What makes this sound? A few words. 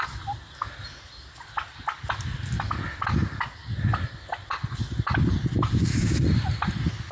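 chicken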